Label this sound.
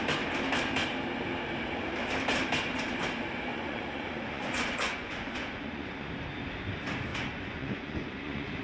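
train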